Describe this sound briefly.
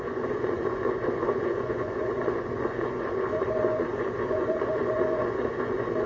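Receiver audio from a homebrew Ugly Weekender 40-metre QRP transceiver, a direct-conversion set.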